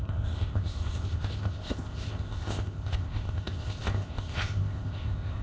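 Paper pages of a printed instruction manual rustling and crackling as they are handled and turned, over a steady low hum.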